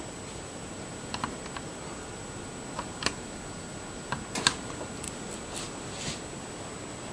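Selection push-buttons on a Rockola 477 jukebox being pressed, a run of short sharp clicks spread over a few seconds, the loudest about four and a half seconds in.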